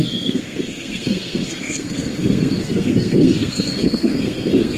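Wild birds chirping, with short chirps and a thin, steady high trill, over a louder, uneven low rumble of wind on the microphone.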